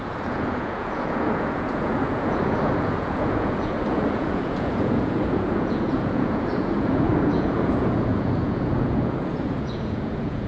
Ln., Changhe St., North Dist., Hsinchu City - In the alley
In the alley, wind and Leaves, Bird, The distance fighter flew through, Binaural recordings, Sony PCM D100+ Soundman OKM II
Hsinchu City, Taiwan